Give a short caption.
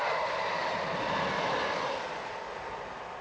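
Passenger train hauled by Class 47 diesel locomotives, with their Sulzer twelve-cylinder engines, passing at speed.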